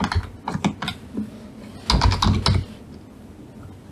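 Typing on a computer keyboard: a few scattered key clicks in the first second, then a quick run of keystrokes about two seconds in.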